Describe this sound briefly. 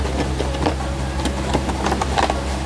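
Handling noises from a product box being picked up and moved: a few sharp knocks and short rustles of cardboard and packaging, over a steady low hum.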